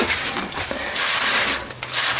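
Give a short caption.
Straw broom sweeping debris across the floor into a plastic dustpan: repeated short brushing, scraping strokes that come in spells, with a few dull knocks along the way.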